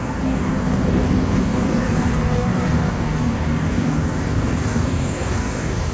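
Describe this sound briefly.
A motorcycle engine running steadily: a continuous low rumble whose pitch wavers slightly.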